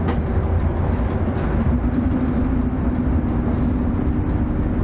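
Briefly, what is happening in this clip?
Running noise of an ET22 electric freight locomotive heard from the cab: a loud steady low hum with wheel-on-rail noise.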